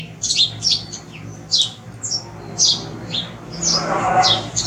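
Small birds chirping repeatedly: short, high, quickly sweeping chirps about three times a second, with a soft rustle about four seconds in.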